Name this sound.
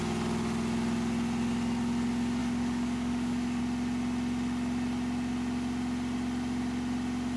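car engine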